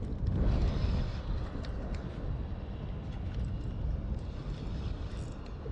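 Steady low rumbling background noise, swelling briefly about a second in, with a few faint clicks.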